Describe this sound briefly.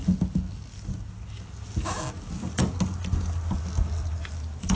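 Irregular soft clicks, taps and rubbing from nitrile-gloved fingers working a rubber O-ring onto a faucet body.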